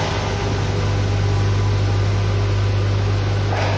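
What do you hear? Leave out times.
Loud, steady drone of running machinery inside a coal-fired power station unit.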